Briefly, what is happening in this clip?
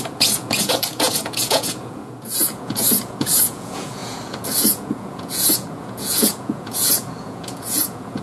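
Razor blade held perpendicular and shaving down a dried paint run on a car body panel.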